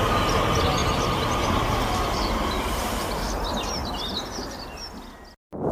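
DART electric multiple unit pulling away with a steady electric whine and low rumble that fade as it recedes. Birds chirp briefly about four seconds in. Near the end the sound cuts off sharply, then louder wind-like noise begins.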